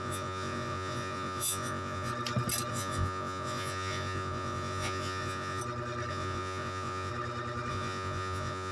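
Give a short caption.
A steady hum with a high whine under it, broken by a few short, sharp crackles of adhesive tape and plastic tubing being handled.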